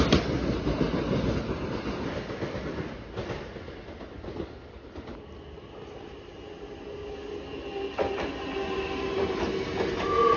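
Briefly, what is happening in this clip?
Maroon electric commuter train running along a station platform, its wheels clattering over the rail joints.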